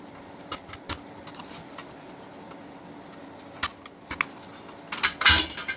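Scattered light metal clicks and taps as a screwdriver works at the sheet-metal top cover of a floppy disk drive, then a louder, longer metal scrape and rattle about five seconds in as the cover comes off.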